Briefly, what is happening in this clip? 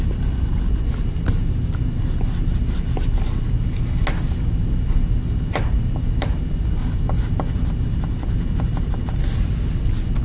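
A drawing tool scratching and rubbing on paper in many short strokes.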